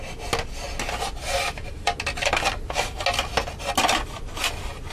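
Plastic parts of a Sentro 22 circular knitting machine being handled and pressed together: light clicks and soft plastic-on-plastic rubbing, with a few sharper clicks in the second half.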